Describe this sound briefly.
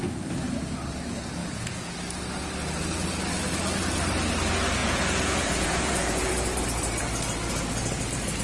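Heavy vehicles running slowly over a muddy road, with crowd voices in the background. A steady low engine drone swells.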